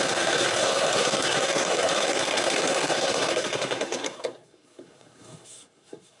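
Domestic sewing machine running steadily at speed while stitching a seam, stopping about four and a half seconds in. After that, only faint clicks and rustles as the fabric is handled.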